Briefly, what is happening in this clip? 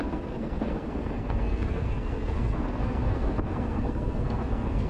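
Ride noise of an electric mountain bike on a woodland dirt trail: a steady rush of tyres rolling over dirt with wind buffeting the microphone.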